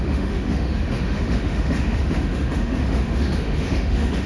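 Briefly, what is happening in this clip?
Freight cars of a long mixed freight train rolling past close by: a steady, loud rumble of steel wheels on rail with a clickety-clack as the wheels cross the rail joints.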